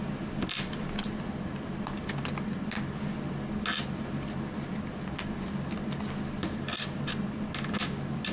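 Small 3D-printed plastic parts clicking and snapping as they are broken off a printed kit card and set down on a cutting mat: about a dozen short, sharp clicks at irregular intervals.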